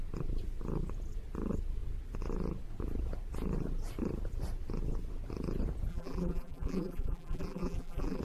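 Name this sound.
cat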